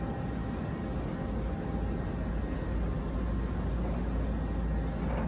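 Koch KGT25/10 wire drawing machine running: a steady mechanical hum and whir with a few faint whining tones. A brief louder burst of noise comes near the end.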